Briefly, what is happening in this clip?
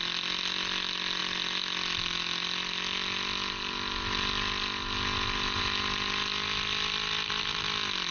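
Race car engine heard from inside the stripped cabin, running hard at high revs.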